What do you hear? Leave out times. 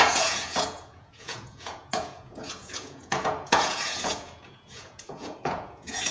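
Metal spoon scraping and knocking against a nonstick frying pan, stirring a dry, crumbly moong dal stuffing as it roasts, in quick irregular strokes.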